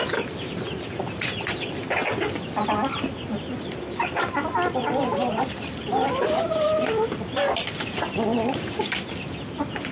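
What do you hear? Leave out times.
A flock of domestic hens clucking on and off as they feed.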